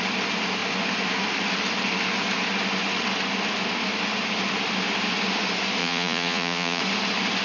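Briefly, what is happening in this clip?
HO scale model freight train running on the layout track, a steady hum and rumble from the locomotive's motor and the cars' wheels rolling on the rails.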